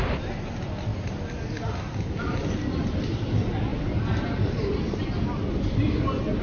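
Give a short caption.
Busy city street ambience: passers-by talking in the background over a steady low rumble.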